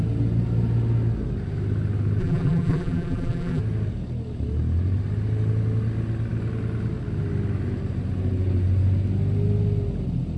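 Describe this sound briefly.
Small wheel loader's engine running and revving up and down again and again as it works a pile of rice-husk compost.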